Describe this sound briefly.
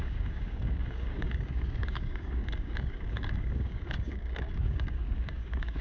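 Mountain bike riding along a dirt singletrack, heard from a camera mounted on the bike: a steady low rumble of riding and wind on the microphone, with frequent sharp clicks and rattles from the bike over bumps.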